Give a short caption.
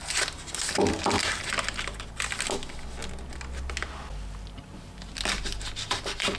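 Candy-bar wrapper crinkling and tearing in bursts as it is handled and opened.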